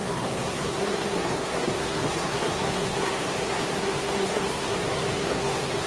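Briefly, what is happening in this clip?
Flood-swollen creek in spate after heavy rain, its muddy whitewater rushing over rocky rapids in a loud, steady rush.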